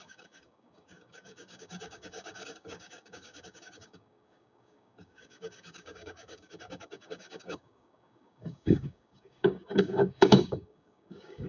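A pastel pencil scratching across gesso-coated watercolour paper in quick short strokes, in two runs. Near the end comes a burst of loud clattering knocks, as pencils are handled in the easel's wooden tray.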